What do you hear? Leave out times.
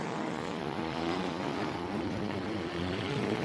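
Many midsize demolition derby car engines revving up and down at once, their pitches rising and falling over one another.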